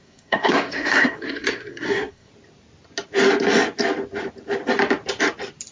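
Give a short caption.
LEGO bricks being handled and pressed together on a wooden tabletop: plastic pieces rubbing, clicking and scraping in short irregular bursts.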